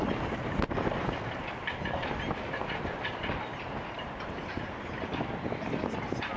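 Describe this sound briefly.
Wind rumbling on the microphone, with people talking and scattered clicks.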